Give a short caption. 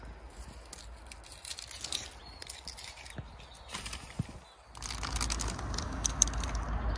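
Light scattered clicks and crinkling from things being handled.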